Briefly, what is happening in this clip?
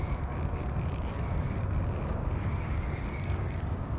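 Steady low rumble with a hiss above it: wind and clothing brushing over a chest-mounted action camera's microphone.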